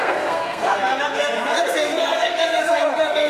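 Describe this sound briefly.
Indistinct chatter of several overlapping voices, photographers and onlookers calling out.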